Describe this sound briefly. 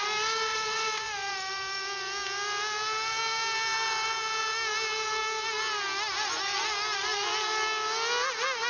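Eachine Falcon 210 Pro racing quadcopter's brushless motors and stock propellers, on a three-cell battery, spinning up into a steady high buzzing whine as it hovers.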